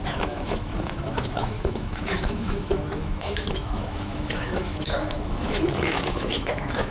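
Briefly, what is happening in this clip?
Close-miked mouth sounds of biting into and chewing soft, creamy durian flesh: wet smacks and squishes scattered throughout.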